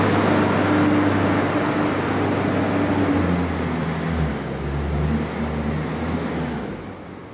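An engine running steadily under a loud rushing noise; its low hum shifts in pitch about halfway through, and the sound fades near the end.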